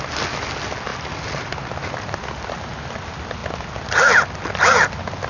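Cordless drill driving a bulb auger into garden soil, with two short bursts of motor whine about four and five seconds in, each bending in pitch.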